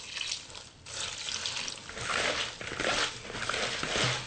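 Vinegar poured from a plastic gallon jug into a bowl of sliced cabbage, carrots and cucumbers, splashing unevenly over the vegetables; near the end a gloved hand tosses the vegetables in the bowl.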